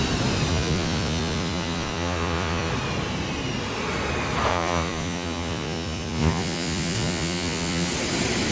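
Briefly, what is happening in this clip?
Jet aircraft engine running loud.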